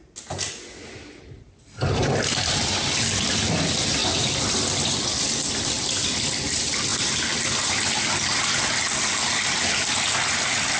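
Bath mixer tap turned on, a few faint clicks from the handle, then about two seconds in water starts running steadily from the tap into the bathtub as it begins to fill.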